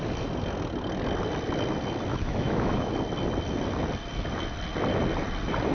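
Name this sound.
wind noise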